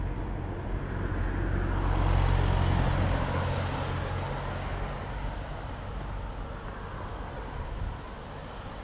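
A vehicle passes close by on the street. Its rumble and tyre noise build up, peak about two and a half seconds in and fade away, over steady background traffic.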